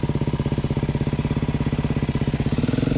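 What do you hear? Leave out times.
Off-road vehicle engine running under load on a rough trail, its pitch rising and falling repeatedly with the throttle.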